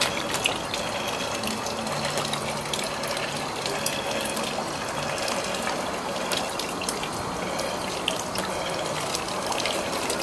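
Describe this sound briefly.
Water from a small pump spurting out of four little tubes and splashing and trickling steadily into a plastic-lined reservoir, with many small splashes.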